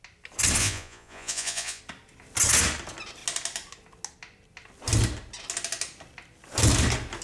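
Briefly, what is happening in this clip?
Honda TRX450R four-stroke single being kicked over again and again without firing, because the ignition has no spark.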